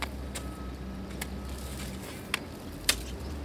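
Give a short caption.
Pick and shovel striking dry, stony earth: a handful of sharp, irregular hits over a steady low hum.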